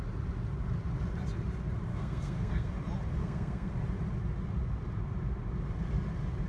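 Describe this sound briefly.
Steady low rumble of tyre, wind and engine noise heard inside a car cruising at motorway speed.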